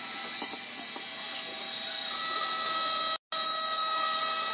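Flexible-shaft rotary tool running with a steady high-pitched motor whine. It grows louder about halfway through as the engraving bit grinds into the glass bottle, and cuts out for an instant a little later.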